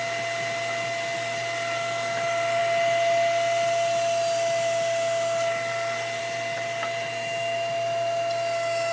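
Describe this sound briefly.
Table-mounted router running at speed with a steady high whine, with a dust collector running as well. The sound swells in stretches as the wooden box side is fed past the bit to cut the hinge mortises.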